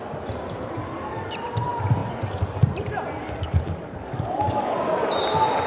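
A handball bouncing on the hard court floor as it is dribbled, a run of dull thuds through the middle, with players' shouts on court.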